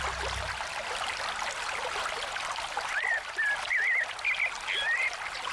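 Steady rush of flowing water. In the middle a bird gives a short run of quick warbling chirps.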